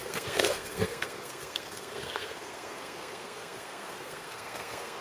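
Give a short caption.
A steady hum or buzz in the background.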